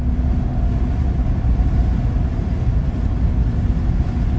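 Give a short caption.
A car driving at road speed, heard from inside the cabin: a steady low rumble of tyres and engine with a faint steady hum.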